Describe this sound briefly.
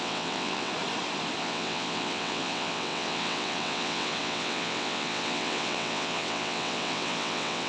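A flash-flooded mountain stream of muddy water rushing over boulders: a loud, steady, unbroken rush of water.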